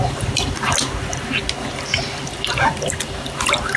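Gloved hands working a silk scarf in a pot of indigo dye liquid, with scattered soft squelches, small splashes and drips as the fingers spread the wet fabric under the surface.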